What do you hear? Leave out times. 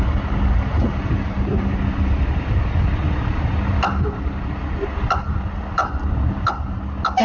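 Parade vehicles give a string of short horn toots.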